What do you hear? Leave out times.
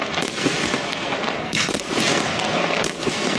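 Aerial fireworks display.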